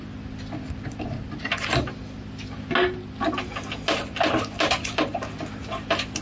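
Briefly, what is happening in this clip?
Scattered light clicks, ticks and small scrapes of a screwdriver working the screws that hold a PC case's glass side panel.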